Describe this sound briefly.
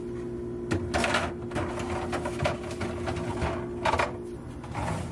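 Hard plastic clicking and knocking as a clip-on egg drawer is slid onto a refrigerator's glass shelf and handled, in many short irregular taps. A steady hum runs underneath.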